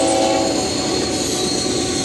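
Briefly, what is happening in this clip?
Approaching freight train running with a steady rail rumble.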